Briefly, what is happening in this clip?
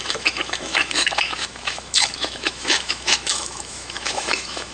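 Mouthful of battered fried pork in kimchi sweet-and-sour sauce with melted cheese being chewed: irregular wet crunches, smacks and bites.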